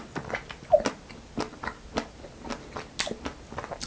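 Close-miked chewing and biting of a chocolate-coated ice cream bar: an irregular run of wet mouth clicks and smacks, the loudest about a second in.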